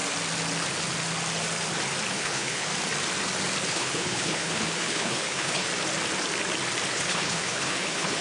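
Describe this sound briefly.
Fountain jets splashing steadily into a shallow pool: a constant loud rush of falling water.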